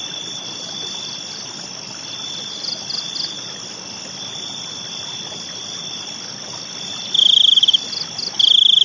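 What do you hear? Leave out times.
Night-time crickets trilling steadily at several pitches.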